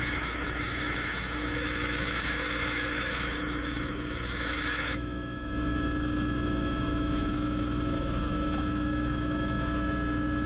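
Bench grinder wheel, spinning at 3,600 RPM, grinding the side relief angle on a lathe tool bit: a steady hiss of steel on the abrasive wheel. About halfway through, the tool is lifted off and the grinding cuts off suddenly, leaving only the grinder's motor humming as it runs free.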